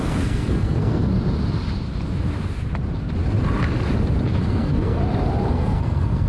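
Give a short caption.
Wind buffeting the microphone while moving at speed on a ski run: a loud, steady low rumble.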